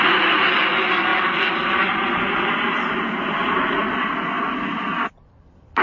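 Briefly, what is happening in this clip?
Jet engine noise from a formation of military jets flying over.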